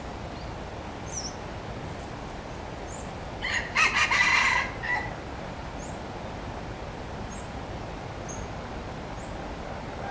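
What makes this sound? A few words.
rooster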